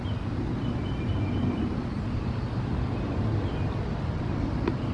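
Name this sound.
traffic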